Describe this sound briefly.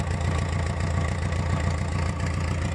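An old JCB's diesel engine idling steadily, with an even, fast low chug.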